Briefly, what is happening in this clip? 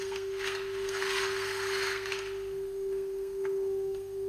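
Singing bowl rubbed around its rim with a wooden stick, giving one steady humming tone that slowly swells.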